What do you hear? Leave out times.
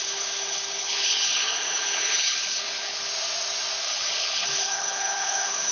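Air-cooled 2.2 kW high-frequency spindle at about 24,000 rpm driving a 6 mm two-flute roughing end mill through 5083 aluminium on a 2D adaptive toolpath.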